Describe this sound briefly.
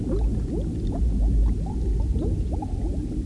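Bubbling, gurgling water, as from underwater bubbles.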